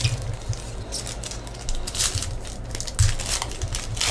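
Hockey trading cards and their foil pack wrappers being handled: irregular crinkling and rustling as cards are flipped over and stacked, with a sharper knock about three seconds in.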